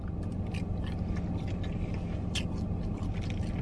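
Steady low hum of the car running, with scattered small clicks and crackles of shellfish being peeled by hand and fingers rummaging in a plastic bag of seafood boil.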